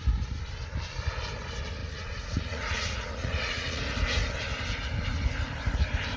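Distant light propeller aircraft engine running as the plane flies overhead, its tone slowly sweeping up and down as it passes. Low wind rumble and crackles on the microphone lie underneath.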